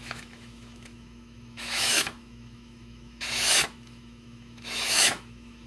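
Bushcraft knife slicing through the edge of a sheet of paper as a sharpness test: three rasping cuts of about half a second each, about a second and a half apart, each growing louder as the blade runs through. A single sharp knock follows near the end.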